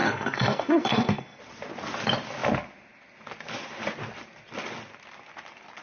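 Glass and ceramic items clinking and knocking together as they are moved around in a box, busiest for the first few seconds, then dying down to quieter handling.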